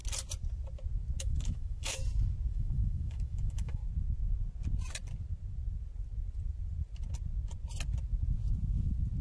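Scattered sharp clicks and knocks of a shotgun and gear being handled, over a low steady rumble. The loudest click comes about one and a half seconds in, with a few more later. No shot is fired.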